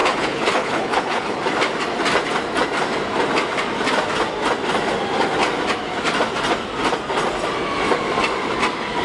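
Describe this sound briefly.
R160 subway train running along an elevated station platform, its wheels clattering over the rail joints.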